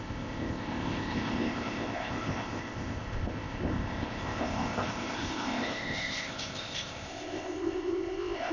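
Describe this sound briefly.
Alex regional passenger train running, heard from on board.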